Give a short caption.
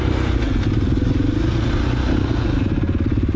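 KTM 450 XC-F dirt bike's single-cylinder four-stroke engine running under way on a sandy trail.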